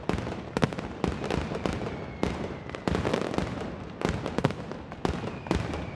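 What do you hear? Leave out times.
Mascletà: strings of masclet firecrackers hung on ropes exploding in a rapid, unbroken barrage of bangs.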